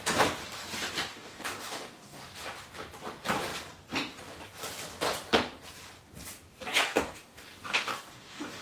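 Rummaging through stored craft paper: irregular rustles and knocks of sheets and packs being shifted and handled, searching for an uncut piece of patterned paper.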